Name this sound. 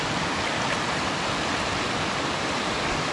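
stream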